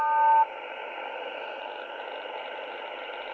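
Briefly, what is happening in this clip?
SELCAL selective-calling tones heard over HF single-sideband radio.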